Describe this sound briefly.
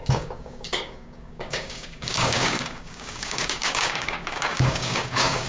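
Metal knocking and scraping as the hexagon tube and its parts are worked back and forth and pulled out of a Snapper rear-engine rider's steel rear-end housing, with a few sharp knocks among the rattling.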